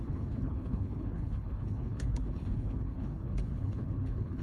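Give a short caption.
Steady low rumble inside a Toyota Sienna minivan's cabin, the running noise of the vehicle.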